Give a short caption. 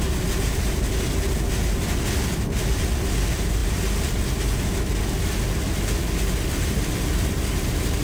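Steady noise inside a vehicle driving through heavy rain: a deep rumble of engine and tyres on the wet highway under an even hiss of rain and road spray.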